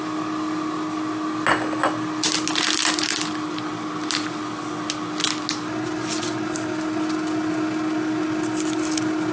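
A glass sauce bottle and a crinkly plastic noodle packet being handled and set down: clicks, taps and crinkling, most of them between about two and three and a half seconds in and a few more later, over a steady low hum.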